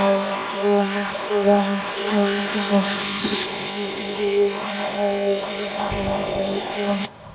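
Handheld electric palm sander running steadily against a wooden board: a motor hum with a grinding hiss of the pad on the wood. It stops abruptly near the end.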